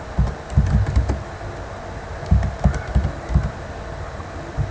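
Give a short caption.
Typing on a computer keyboard.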